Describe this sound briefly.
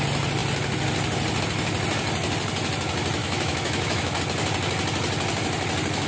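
Large band sawmill running and cutting through a teak log: a steady loud mechanical drone from the mill with the blade's hiss in the wood.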